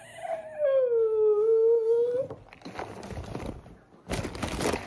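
A long howling wail that dips and then rises in pitch, lasting about two seconds. Near the end comes a rustle and then a loud crinkle of a paper microwave-popcorn bag close to the microphone.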